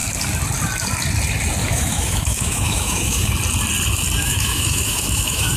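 Meat sizzling in a pan over a campfire: a steady hiss dotted with fine crackles, over a low rumble.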